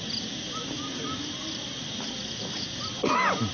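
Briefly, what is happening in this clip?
Insects chirping in steady, rhythmic pulses, faint under an open-air hush.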